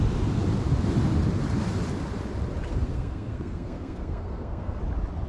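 Surf breaking and washing over a rocky shore, with a low rumble of wind on the microphone.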